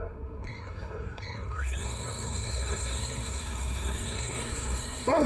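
Small quadcopter drone's propeller motors spinning up about one and a half seconds in, rising quickly to a steady high whine as it lifts off. Near the end a loud wavering vocal cry cuts in over it.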